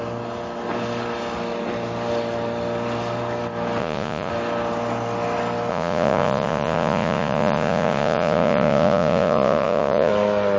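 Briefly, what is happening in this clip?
A steady engine drone that grows slowly louder.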